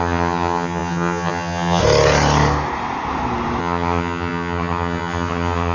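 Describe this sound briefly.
Cars accelerating onto a dual carriageway over a steady rush of traffic and tyre noise.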